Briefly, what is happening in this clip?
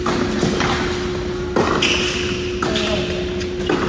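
Tennis rally indoors.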